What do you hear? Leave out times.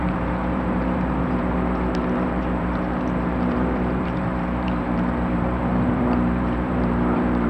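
Steady low hum and hiss with a thin constant high whine, broken by a few faint scattered ticks.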